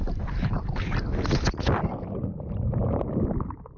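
Wind buffeting the action camera's microphone during a 40-foot cliff jump, then the plunge into the sea about two seconds in, after which the sound goes muffled and dull with the churning of water around the submerged camera.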